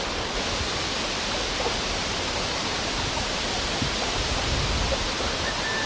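Steady, even hiss of outdoor ambience with no distinct events; a low rumble comes in about four and a half seconds in.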